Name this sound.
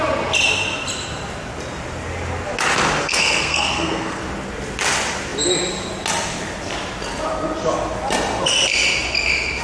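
badminton racket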